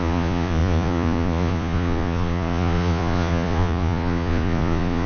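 Steady wind noise on the microphone, an even rushing hiss and rumble with no distinct events.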